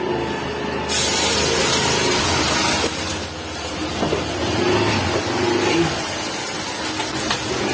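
Krill-shrimp fritter (ukoy) batter dropped into hot cooking oil in a pan, sizzling sharply from about a second in, then easing to a steady sizzle. A brief knock about three seconds in.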